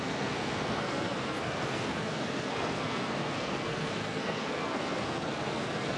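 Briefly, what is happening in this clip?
Steady, loud noise of a Tyrannosaurus waste shredding and sorting line running, heard at the heavy-fraction discharge of its air classifier.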